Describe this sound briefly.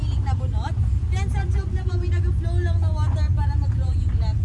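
Steady low rumble of a moving open-sided tour vehicle carrying passengers, with people talking over it.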